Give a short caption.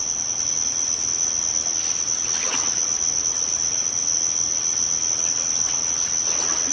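Soft water splashing and swishing from arms moving slowly through a swimming pool, in a handful of short bursts.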